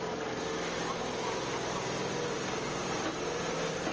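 Kintetsu electric train moving slowly along the platform, with a steady motor hum.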